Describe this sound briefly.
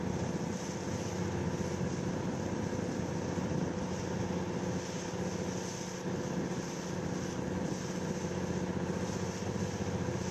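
Motorboat engine running at a steady speed, a constant drone with the hiss of wind and water behind it.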